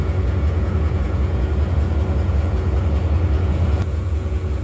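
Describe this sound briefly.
A passenger express train running past on the adjacent track: coaches rolling by with a steady rumble and wheels clicking sharply over the rail joints. Under it, a diesel engine idles with a steady low throb.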